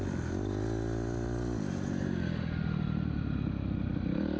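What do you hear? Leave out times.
Dirt bike engine heard from the rider's seat, revving up and down as it accelerates, shifts and backs off.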